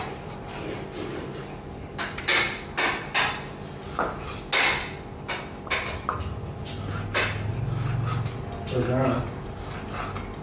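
Kitchen knife slicing raw pork on a wooden cutting board: about ten sharp, irregularly spaced knocks as the blade strikes the board, starting about two seconds in.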